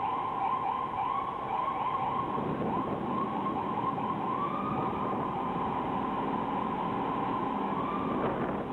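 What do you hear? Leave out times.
Emergency-vehicle sirens in heavy city traffic, several overlapping.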